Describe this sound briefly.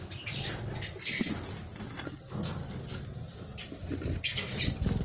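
Java sparrows in an aviary fluttering and flapping their wings, with short high chirps and rustling.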